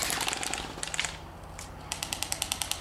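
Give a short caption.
Airsoft guns firing bursts of rapid shots across the field.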